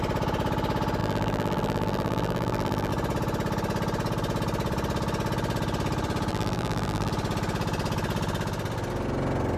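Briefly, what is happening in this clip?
Outrigger boat's engine running steadily under way, close and loud.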